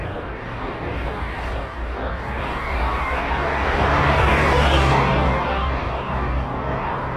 Rijeka, Croatia, Night Of Museums - Night of Museums - Sound Walk 1
Night of Museums 2017 Rijeka
27 January 2017